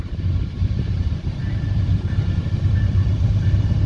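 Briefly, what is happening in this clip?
Diesel locomotive of a Vale iron-ore train approaching, its rumble growing.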